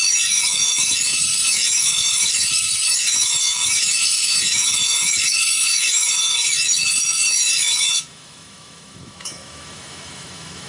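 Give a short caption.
Motor-driven grinding wheel grinding the edge of a steel cleaver: a loud, harsh metal-on-abrasive grinding with a pulsing rhythm.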